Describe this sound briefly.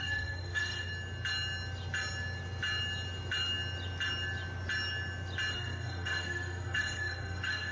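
Tri-Rail double-deck commuter train drawing slowly into the platform and stopping.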